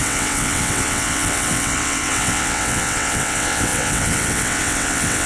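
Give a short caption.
Electric hydraulic torque-wrench pump running with a steady motor hum while its pressure is being set to 75 bar.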